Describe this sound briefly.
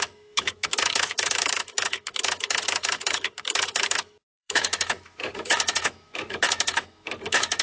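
Electric typewriter being typed on.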